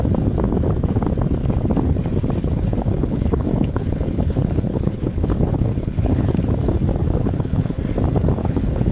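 Wind buffeting the microphone of a camera riding on a moving bicycle: a steady, heavy low rumble that fluctuates without break.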